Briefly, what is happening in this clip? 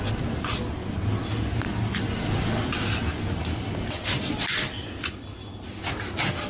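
Kitchen knife cutting fruit on a bamboo cutting board: the blade scrapes and rubs through the flesh and across the wood. Sharp knocks of the blade on the board come now and then.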